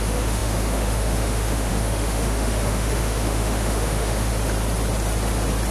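Creek water rushing steadily through a breach torn in a beaver dam, a constant even rush of white water.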